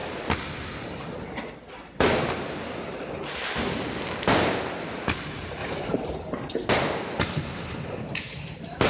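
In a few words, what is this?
fireworks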